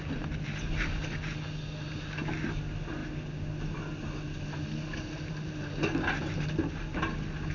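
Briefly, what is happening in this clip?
Komatsu 350 excavator's diesel engine running steadily under load, heard from inside the cab while the operator digs and moves dirt.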